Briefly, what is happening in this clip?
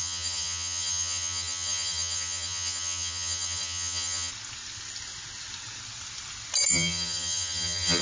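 Boiled chickpeas frying in oil in a pan, with a steady soft sizzle.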